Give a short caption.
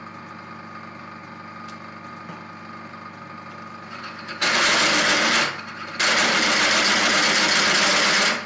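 Restored 1979 Soviet bench drill press running with a 28 mm twist drill. The motor hums steadily, and three loud stretches of cutting noise come as the bit is fed into metal.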